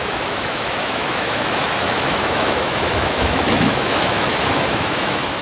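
Sea waves washing, with a steady wind rushing over the microphone.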